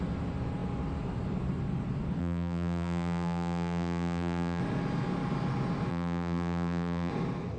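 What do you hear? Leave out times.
Large trailer-mounted diesel welding-power generator (MMD PowerPro 150) running steadily at high speed, a loud even drone.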